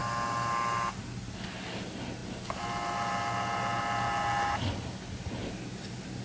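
Canon PowerShot SX710 HS lens zoom motor whirring twice: a steady whine of about a second and a half, then another of about two seconds. This is the camera's normal, fault-free zoom noise.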